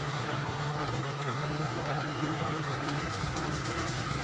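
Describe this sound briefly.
Small amusement-park ride train running along its narrow track: a steady, loud motor hum with a constant high whine over it, heard from a seat in the car.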